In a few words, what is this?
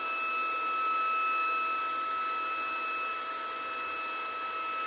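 balloon pump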